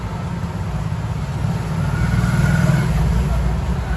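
A low steady rumble that swells about halfway through and eases again near the end.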